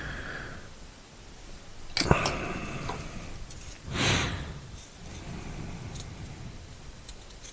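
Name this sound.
handling noise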